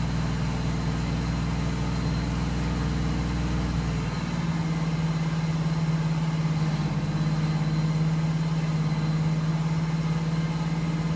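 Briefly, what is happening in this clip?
Chevrolet Camaro engine idling steadily after its first start in three months.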